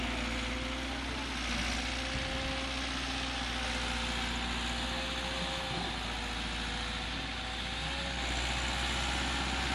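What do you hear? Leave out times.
Massey Ferguson 385 tractor's diesel engine running hard at steady high revs under heavy load, hauling a fully loaded trolley uphill.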